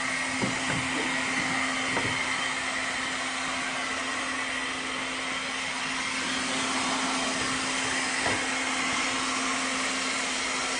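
Vitamix blender running steadily, grinding dried rosemary, thyme and sage in its dry container, a constant motor hum with a high whine over it.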